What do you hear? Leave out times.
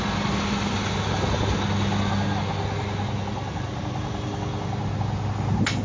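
Kubota combine harvester's diesel engine running steadily.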